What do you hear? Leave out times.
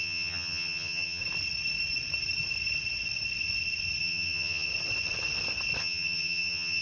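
Steady high-pitched drone of insects, several even tones held without a break, over a low rumble.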